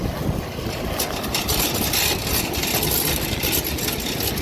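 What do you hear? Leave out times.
Road traffic at an airport terminal curb: vehicles running and passing.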